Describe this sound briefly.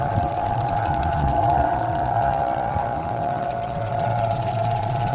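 Kite flute (sáo diều) on a kite flying in strong wind, sounding a steady chord of several sustained tones.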